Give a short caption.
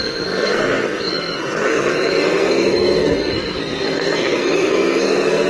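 Radio-controlled wheel loader's electric motors and gearing whining at a steady pitch. The whine sags and climbs back again several times as the loader works into the sand pile and backs out.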